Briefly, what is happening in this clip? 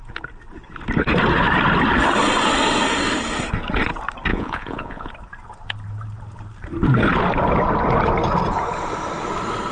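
Scuba diver breathing through a regulator underwater.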